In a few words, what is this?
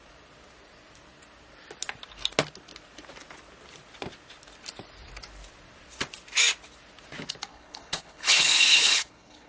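electric screwdriver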